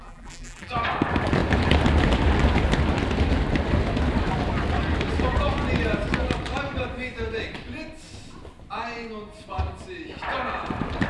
Recording of a performance for kids at the entrance hall of the concert venue Tonhalle - you are listening to a demonstration of the travel of water in cutted excerpts
soundmap d - social ambiences and topographic field recordings
10 February, 15:41